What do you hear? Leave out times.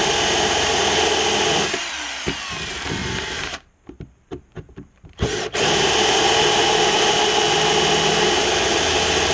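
Power drill boring a hole into a wooden bench top, the bit cutting wood steadily.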